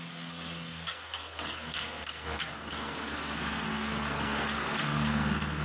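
Metal spatula knocking and scraping against a wok as fried rice is stir-fried, with repeated short clanks over a steady sizzle and a low steady hum underneath.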